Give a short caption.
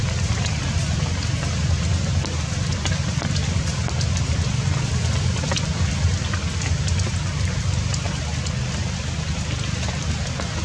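Rain dripping through the forest canopy: scattered single drops ticking sharply at irregular moments over a steady low rumble.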